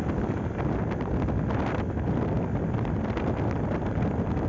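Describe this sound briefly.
Wind buffeting the microphone on a moving Yamaha Aerox 155 scooter, a loud, steady rumble, with the scooter's single-cylinder engine and CVT running steadily beneath it.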